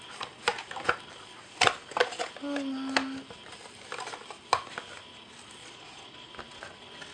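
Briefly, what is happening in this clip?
Scissors cutting into a cardboard box and the box being handled and turned over: irregular snips, clicks, knocks and rustling.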